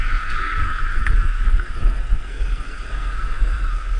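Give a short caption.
Wind buffeting the microphone and tyre noise from a mountain bike descending a rough dirt trail, with frequent sharp knocks as the bike rattles over rocks and bumps.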